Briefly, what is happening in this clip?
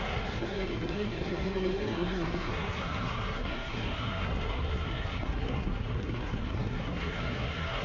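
Go-kart engine running hard on track, its pitch climbing and falling several times as it accelerates and slows.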